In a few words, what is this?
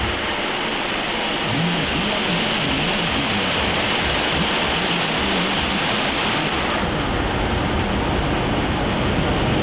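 car wash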